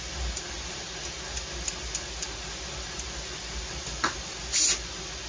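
Handling noise from small parts being worked with by hand over a low steady hum: faint scattered ticks, a small click, then two short sharp clatters near the end.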